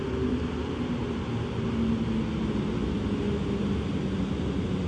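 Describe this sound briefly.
Electric locomotive-hauled train approaching a station, a low hum with a few drifting tones over a rushing noise, growing slowly louder as it nears.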